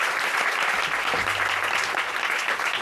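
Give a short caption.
Audience applauding.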